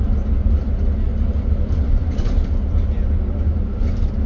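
Steady low road rumble and noise of a moving vehicle, heard from on board.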